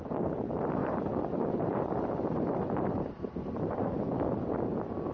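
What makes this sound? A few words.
wind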